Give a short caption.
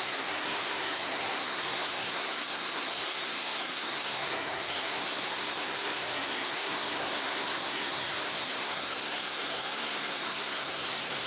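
Heavy rain pouring down steadily onto a waterlogged street: a loud, even downpour.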